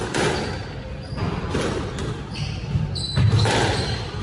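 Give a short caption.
Squash rally: the ball cracking off rackets and the court walls several times, echoing in the hall.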